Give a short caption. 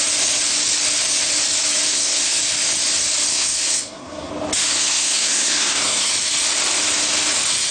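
Hose-fed compressed-air paint spray gun hissing steadily as paint is sprayed onto a car body.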